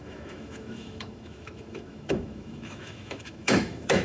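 A mallet strikes a wrench on a rusty brake caliper bolt twice near the end, sharp knocks about a third of a second apart, to break the bolt loose. Before that only a few faint clicks.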